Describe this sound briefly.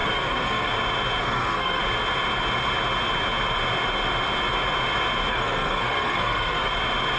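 Steady jet cockpit noise heard from inside the canopy: engine and rushing air as an even roar, with a few constant high whines running through it.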